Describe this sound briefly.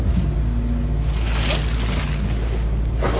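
Running noise of a Class 465 electric multiple unit heard from inside the carriage: a steady low hum as the train moves.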